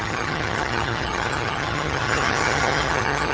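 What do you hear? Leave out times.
Engines of a truck-mounted crane and a forklift running steadily at work: a continuous low rumble.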